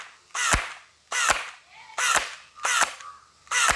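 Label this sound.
toy gun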